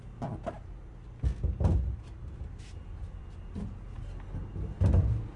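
Pizza Party Ardore gas pizza oven being set back down and turned around on a wooden table: a few dull knocks and thuds of its steel legs and body against the wood, the loudest about one and a half seconds in and another near the end.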